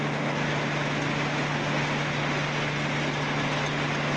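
Electric motor-driven machinery running steadily: a constant hum under an even mechanical noise.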